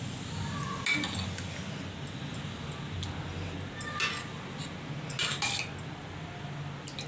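Metal fork clinking against a glass bowl of marinade: a few separate, sharp clinks, the loudest about half a second in and a quick pair a little past halfway, with fainter ticks between.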